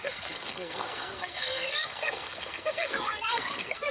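Shallow lake water splashing as a toddler paddles and kicks with an adult moving beside him, mixed with voices and a child's high excited calls.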